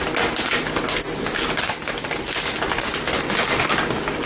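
Crinkling and crackling of a plastic snack pouch being handled and pulled at in an attempt to tear it open, with a quick run of irregular crackles.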